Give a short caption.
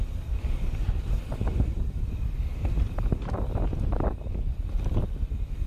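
Knolly Warden Carbon mountain bike descending a rough dirt trail at speed: a continuous clatter and rattle of the bike and tyres over the ground, with wind buffeting the microphone.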